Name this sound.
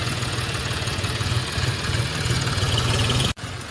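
tractor engine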